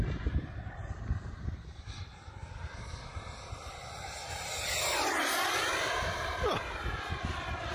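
XiCoy 45 turbine of a Sebart Mini Avanti model jet flying past: its whine swells to a peak a little past halfway and then falls away. A short, sharp downward-sweeping sound comes about a second after the peak.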